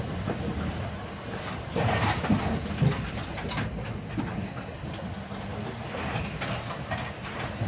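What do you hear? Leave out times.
Running noise of an E8 series Shinkansen train heard from inside the passenger car: a steady low rumble of wheels on rail with short clicks.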